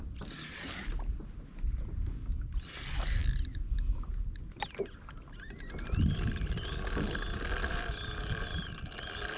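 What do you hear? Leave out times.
Water sloshing and washing against a plastic kayak hull.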